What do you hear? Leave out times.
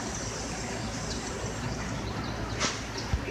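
Steady city background: a low, even rumble of distant traffic.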